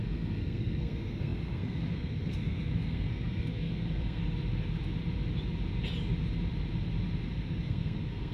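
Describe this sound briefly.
Steady jet airliner cabin noise on the landing approach: a constant rumble of engine and airflow, with a faint steady hum running through it.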